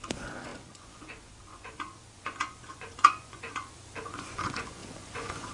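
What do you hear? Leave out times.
A small hand tool clicking and scraping on the tiny nuts and tinplate parts of a Mamod model steam engine as the boiler-strap nuts are undone.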